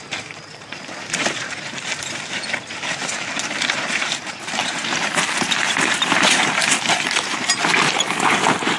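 Loaded wooden handcart's spoked, rubber-tyred wheels rolling over loose creek-bed stones, with a dense run of crunches and clicking knocks of rock against rock, mixed with footsteps crunching on the stones. It gets louder about halfway through.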